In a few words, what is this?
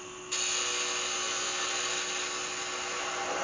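wood lathe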